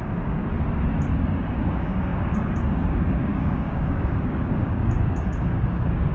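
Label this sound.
jet airliner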